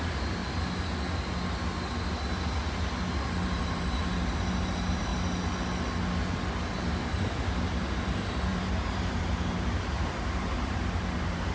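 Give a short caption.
Metrolink diesel locomotives running with a steady low drone as an inbound train led by an F125 pulls into the station.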